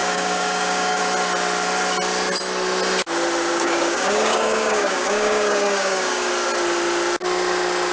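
Machinery running with a steady whining hum that dips and recovers in pitch once about halfway through, cut off for an instant three times.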